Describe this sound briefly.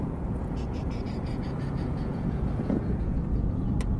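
Car engine and road noise heard from inside the cabin, a steady low rumble.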